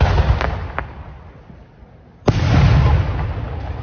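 Aerial firework shells bursting overhead: a loud bang just after the start with a few smaller cracks after it, another loud bang about halfway through and a third at the very end. Each bang is followed by a long echoing rumble that dies away.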